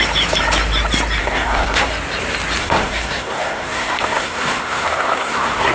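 Birds chirping faintly in the background, with a few light clicks and a low hum that stops about three seconds in.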